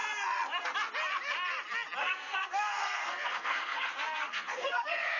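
Several men laughing hard together, their laughs overlapping without a break.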